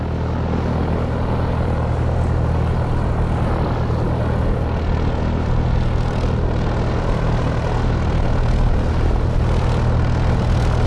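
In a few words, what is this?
airplane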